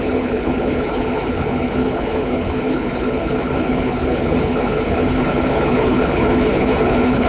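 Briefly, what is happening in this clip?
Dry ice blasting machine running with its compressed air.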